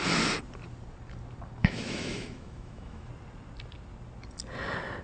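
A man breathing close to the microphone: three breaths about two seconds apart, the first the loudest, with a small sharp click just before the second.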